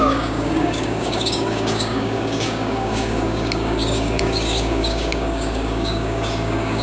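Big-box store background: a steady low hum with a few faint steady tones, dotted with short high squeaks and clicks, and three sharp ticks a little under three and a half, about four, and about five seconds in.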